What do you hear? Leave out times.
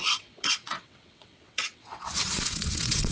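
A few faint, scattered clicks of forks on plates.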